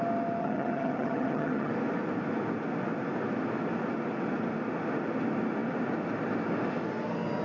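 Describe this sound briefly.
Pilatus PC-12's turboprop engine and propeller at takeoff power, heard from inside the cockpit: a loud, steady drone through the takeoff roll and climb-out.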